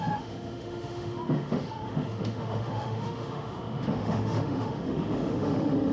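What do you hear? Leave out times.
JR West 223 series electric train heard from inside a motor car as it pulls away and accelerates.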